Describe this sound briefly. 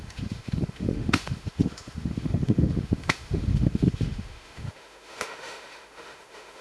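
Rustling of leaves and brush as someone moves and works through shrubs.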